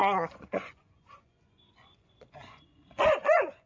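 Black Labrador barking: a short, rough vocalisation at the start, then two sharp barks in quick succession about three seconds in.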